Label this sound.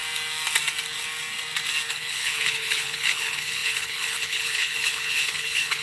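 fabric shaver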